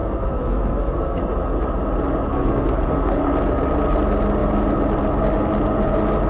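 Steady engine drone and road noise of a vehicle driving at an even cruising speed, heard from on board.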